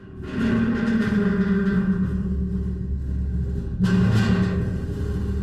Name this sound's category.
Sound effects > Other